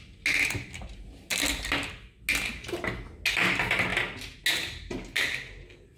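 Small sugar-coated chocolate buttons clicking and tapping on a glass tabletop and into small bowls as they are picked up and sorted by hand, in short clusters of clicks about once a second.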